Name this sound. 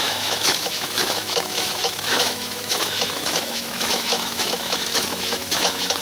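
footsteps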